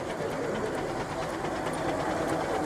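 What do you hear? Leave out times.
Mamod live-steam model traction engines running, belted to model farm machinery: a steady mechanical running noise with a fast, faint ticking.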